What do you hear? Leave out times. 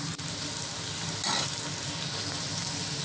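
Onion, tomato and egg masala sizzling steadily in oil in a steel frying pan, being fried until the oil separates.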